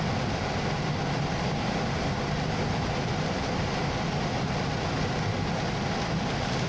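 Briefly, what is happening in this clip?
Hurricane-force Bora wind and heavy surf breaking on a rock breakwater: a loud, steady roar.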